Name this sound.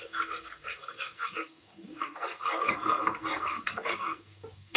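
stirring spoon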